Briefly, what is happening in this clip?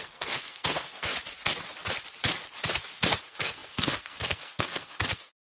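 Footsteps crunching on a gritty concrete path, close to the microphone.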